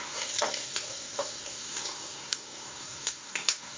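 Whole spices (fennel seeds, black peppercorns, cinnamon and cloves) sizzling in hot oil in a nonstick pan, stirred with a wooden spatula, with scattered sharp pops as the seeds crackle.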